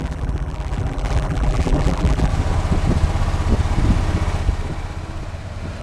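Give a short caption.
Small deck-mounted engine of an outrigger fishing boat running steadily under way, a dense low pulsing with a rushing hiss over it. Its loudness swells and eases a few times.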